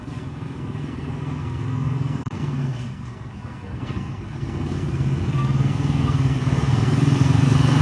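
A motor vehicle's engine running, a low steady hum that grows louder over the second half.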